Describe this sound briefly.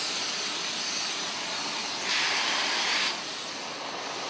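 Ruwac WS 2210 industrial vacuum cleaner running, its suction hissing steadily through the hose nozzle.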